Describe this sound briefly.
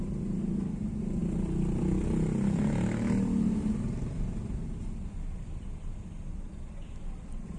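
Road traffic heard from inside a car: a steady low engine rumble.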